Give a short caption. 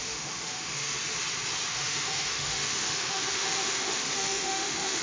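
A machine running steadily.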